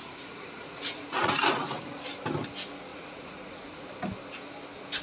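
A few scattered knocks and clicks, with a louder scraping clatter about one and a half seconds in, over a faint steady hum.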